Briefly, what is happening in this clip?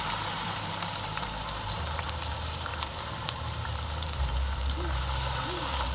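Pork roast searing in hot oil in a cast-iron Dutch oven: a steady sizzle with small crackles.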